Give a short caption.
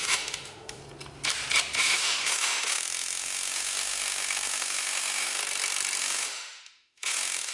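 A ratchet wrench clicking on a bolt.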